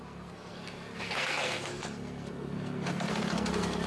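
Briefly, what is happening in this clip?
Grass chopper turning and cutting grass.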